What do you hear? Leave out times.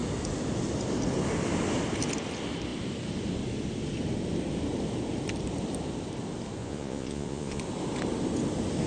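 Ocean surf breaking on a sandy beach, a steady wash that slowly swells and eases, with wind buffeting the microphone.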